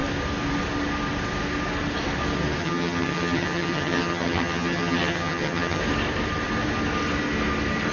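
Historic electric wooden tram of the Sóller tramway running along street rails and passing close by: a steady rumble of wheels on track with a constant motor whine, the lower pitch shifting slightly about halfway through.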